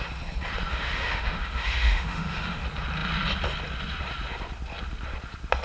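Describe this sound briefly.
Car driving along slowly, heard through a roof-mounted camera's microphone: a steady low wind rumble on the microphone with a hiss of tyre and road noise over it.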